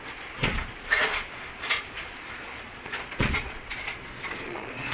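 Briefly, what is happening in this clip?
Plastic casing of a split-type aircon indoor unit knocking and clicking against its metal wall mounting plate as it is pushed and seated: a string of separate sharp knocks and clatters, about six over the stretch.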